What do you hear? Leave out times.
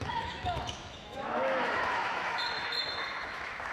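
Indoor handball game: players and spectators shouting in a reverberant sports hall, with the handball bouncing and knocking on the wooden floor.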